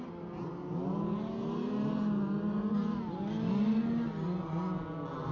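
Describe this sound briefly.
Several radio-controlled race cars lapping together, their motors whining over one another and repeatedly revving up and dropping back through the turns.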